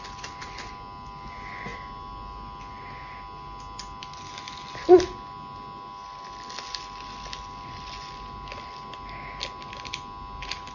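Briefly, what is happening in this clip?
Small beads being poured out of a clear plastic bag onto slime and the tabletop.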